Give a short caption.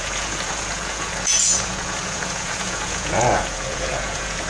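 Vegetables and fried milkfish sizzling as they are sautéed in a metal wok. A metal ladle knocks and scrapes against the pan at irregular moments while stirring.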